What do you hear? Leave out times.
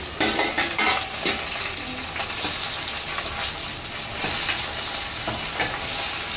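Taro root pieces and onions sizzling in oil in a stainless steel kadai while a metal slotted spoon stirs them, scraping against the pan.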